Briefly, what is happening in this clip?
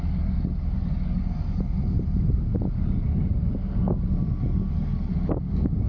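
Steady low engine rumble with wind buffeting the microphone.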